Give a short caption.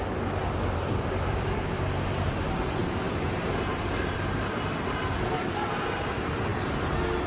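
Volvo B9R coach's diesel engine running heavily close by amid road traffic.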